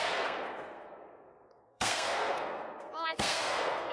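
Three shots from an AR-15 semi-automatic rifle: one at the start, one about two seconds later and one about a second and a half after that, each with a long echoing tail that dies away through the woods.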